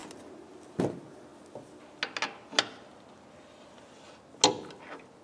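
Sharp metallic clicks and clinks of hand tools: pliers padded with a shop rag grip a small fitting on a window pane while a wrench turns it. About half a dozen separate clicks, the loudest about three-quarters of the way through.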